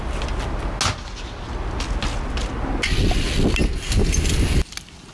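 BMX bikes rolling over pavement with a steady low rumble of tyres and wind on the microphone, broken by sharp knocks and clatters from the bikes; the loudest crack comes about half a second in, with a run of knocks near the end before the rumble drops away.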